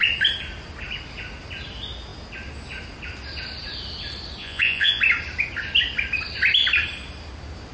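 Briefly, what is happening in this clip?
Stripe-throated bulbuls calling.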